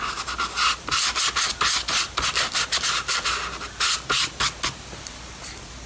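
Paintbrush stroking paint onto paper: faint, quick, scratchy strokes, several a second.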